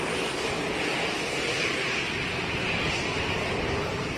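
Twin rear-mounted turbofan engines of a Gulfstream business jet running as it taxis: a loud, steady rush of jet noise.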